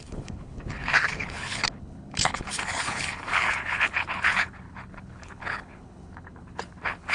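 Handling noise from a Mobius action camera, fingers rubbing and scraping over its body right at the microphone. It comes in irregular rustling bursts, with a few sharp clicks near the end.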